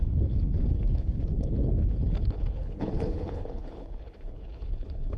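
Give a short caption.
Wind rushing over the camera microphone as a mountain bike descends a loose, rocky trail, with tyres crunching over gravel and the bike rattling and knocking over bumps.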